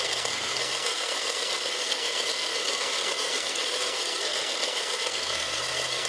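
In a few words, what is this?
milling machine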